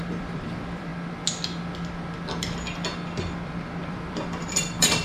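Scattered light metal clinks and ticks as a bolt and washers are fitted through a hanging steel bar and a wall-mounted steel squat-rack bracket, with a few more near the end, over a steady low hum.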